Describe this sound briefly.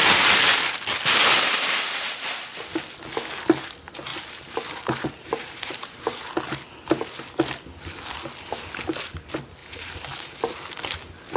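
A gloved hand kneading, squeezing and slapping raw minced-pork meatball paste in a stainless steel bowl, with irregular wet squelches and smacks.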